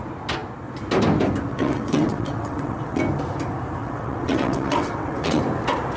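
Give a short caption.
A series of irregular knocks and clunks.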